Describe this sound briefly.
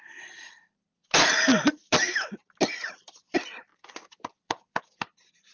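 A smoker with asthma in a hard coughing fit.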